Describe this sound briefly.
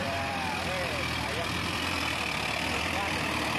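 Diesel engine of a heavily loaded dump truck running hard and steady as it hauls up a steep dirt slope, the engine labouring under the load. Voices call out intermittently over it.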